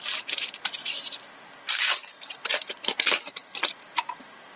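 Foil trading-card pack being torn open, the wrapper crinkling in a run of irregular crackly rustles that stop about four seconds in.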